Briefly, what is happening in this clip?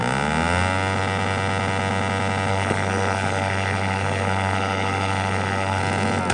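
Suzuki Raider 150 single-cylinder four-stroke engine held at high revs through a straight exhaust during a stationary burnout, rear tyre spinning on the road.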